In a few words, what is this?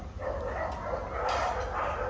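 dog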